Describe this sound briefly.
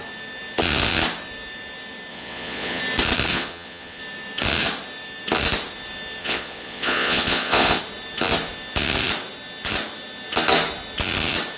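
MIG welder stitch-welding a joint in an exhaust pipe one dot at a time.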